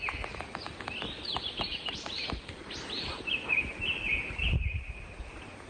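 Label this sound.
bird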